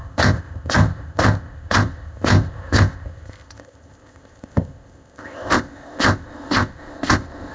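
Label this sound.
nail gun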